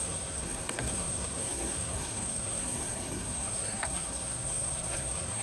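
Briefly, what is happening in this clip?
Insects singing in a steady high-pitched drone, with a few faint clicks.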